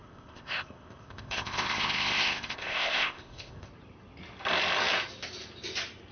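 Bedding rustling in two loud rushes as a person shifts under a blanket and reaches out of bed, with a few small clicks and knocks in between.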